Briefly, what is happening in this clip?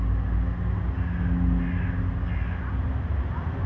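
Outdoor background.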